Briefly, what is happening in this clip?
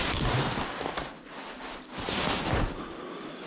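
Soft rustling and handling noise of clothing and fishing gear close to the microphone, in a few short swells.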